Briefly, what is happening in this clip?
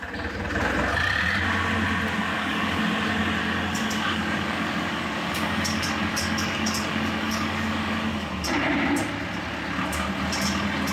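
Farm tractor's diesel engine running steadily while it drives the hydraulic lift that tips its loaded soil trailer.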